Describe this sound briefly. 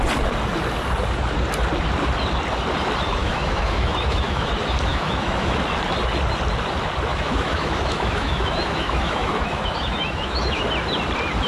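Fast-flowing river water rushing past the bank in a steady wash, with a low wind rumble on the microphone.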